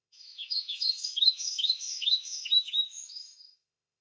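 Recorded birdsong opening a textbook listening track: a quick series of short, high, downward-sliding chirps, about three or four a second, lasting about three seconds.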